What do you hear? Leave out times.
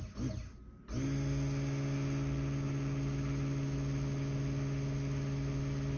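Handheld stick blender running in a plastic jug of cold process soap batter, blending it toward trace. It is pulsed briefly a couple of times.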